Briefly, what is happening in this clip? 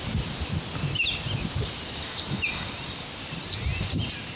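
Birds give short, repeated chirps over a faint steady high buzz.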